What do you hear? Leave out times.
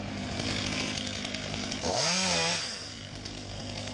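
Power saw at tree-cutting work, a motor running hard with a steady pitched drone.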